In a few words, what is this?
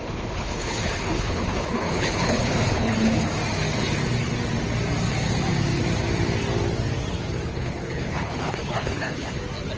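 tractor engine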